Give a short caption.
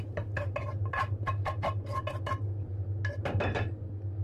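A spatula scraping and clacking against a frying pan as cooked beef bulgogi is emptied into a bowl.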